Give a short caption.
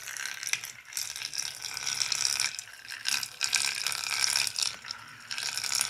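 Water churning and splashing inside a motorized tornado-vortex toy, a rushing hiss that swells and fades with a rattling edge.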